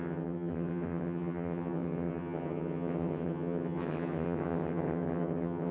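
Steady, loud droning noise with a low hum under it.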